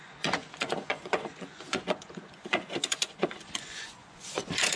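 Socket wrench and metal tools clicking and clinking on the driver's-side engine mount bolt of a Mk1 Volkswagen Rabbit as it is loosened: a run of sharp, irregular clicks, with a brief quick rattle of ratchet clicks near the end.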